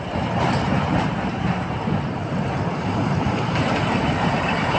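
A motor vehicle's engine running nearby, a steady low rumble.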